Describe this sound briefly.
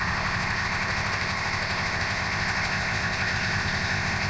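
Hand tractor's single-cylinder diesel engine chugging steadily under load as it pulls a disc plow through the field.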